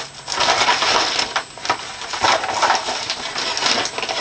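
Paper and packaging rustling and crinkling as items are handled, with many small irregular crackles.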